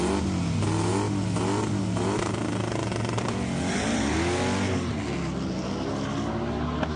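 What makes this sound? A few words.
race car engine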